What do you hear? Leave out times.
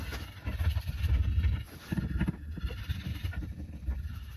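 Rubbing strokes along a beeswaxed wooden axe handle during burnishing, pressing the wax into the grain and knocking down rough spots.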